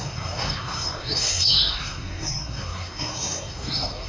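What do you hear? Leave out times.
Small birds chirping: scattered short high-pitched chirps.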